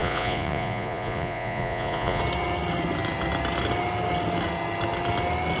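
Electric hand mixer running at one steady speed, a constant motor whine as its twin beaters mix buttercream in a bowl.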